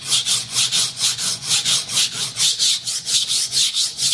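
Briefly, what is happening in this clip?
Sugimoto Japanese kitchen knife blade stroked rapidly back and forth on a sharpening stone, grinding down the whole edge line to even out the bevel geometry.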